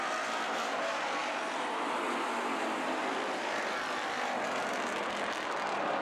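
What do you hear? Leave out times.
A pack of dirt-track stock cars racing, many engines running together in a loud, steady din, with engine notes rising and falling as the cars go through the turns.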